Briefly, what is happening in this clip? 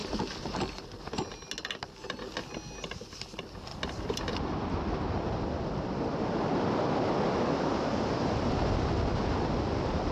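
Wind rushing over a hang glider's mounted camera microphone in flight, a steady roar of air noise.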